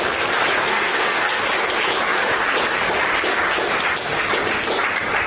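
A roomful of people applauding with their hands, a dense, steady clapping that stops abruptly near the end.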